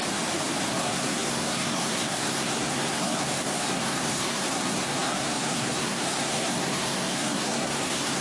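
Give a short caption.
Large waterfall rushing steadily, an even wash of noise.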